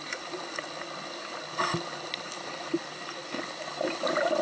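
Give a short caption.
Scuba breathing through a regulator, heard underwater.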